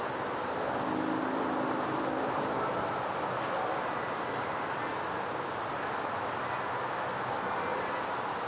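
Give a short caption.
Outdoor ambience: insects trilling faintly and steadily at a high pitch over a steady hiss.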